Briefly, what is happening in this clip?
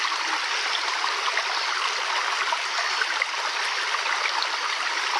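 Forest stream running over rocks, a steady wash of water.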